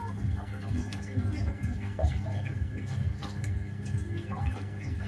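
The tail of a cat's meow right at the start, then faint, scattered light ticks and clicks over a steady low hum.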